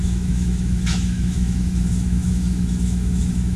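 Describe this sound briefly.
CO2 laser engraving machine at work, its air compressors running.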